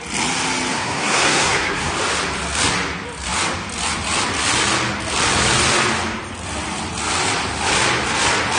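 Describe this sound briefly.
Northern Nightmare monster truck's engine revving hard, the loud sound surging up and down again and again as the truck drives its freestyle run.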